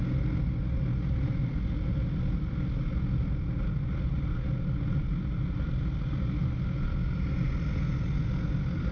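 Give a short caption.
Motorcycle cruising at steady highway speed: its engine drones evenly under heavy wind rumble on the microphone.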